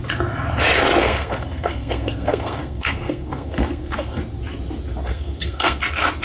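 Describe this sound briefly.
Close-miked eating of rice and curry by hand: chewing, wet mouth smacks and sticky clicks of lips and fingers, coming in clusters.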